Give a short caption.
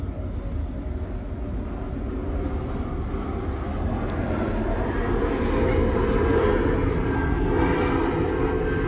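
Electrolysis bath fizzing as gas bubbles stream off a rusty tool, over a steady low rumble.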